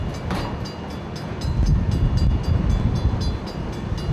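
Railroad crossing signal's bell ringing steadily, about four dings a second, over a low rumble.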